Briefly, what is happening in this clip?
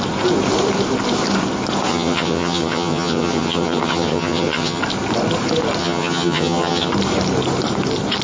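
Kitten eating cat food from a bowl, faint irregular licking and chewing clicks.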